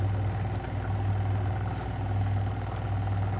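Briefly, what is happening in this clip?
Steady machine hum: a low drone with a constant higher tone above it, unchanging throughout.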